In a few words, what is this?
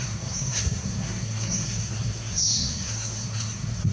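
bird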